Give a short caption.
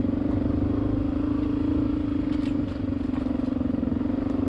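Vehicle engine running steadily on the move, its note rising and falling a little with speed, with a low rumble and scattered faint clicks.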